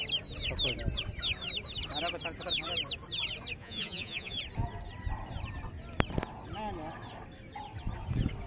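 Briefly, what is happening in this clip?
A crowd of Aseel chicks peeping: rapid, high-pitched, downward-sliding peeps, many at once.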